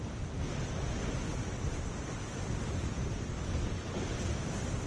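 Whitewater of a steep mountain river rushing and churning around a kayak in a rapid, a steady, loud rush heard from right in the boat, with water and wind buffeting the microphone.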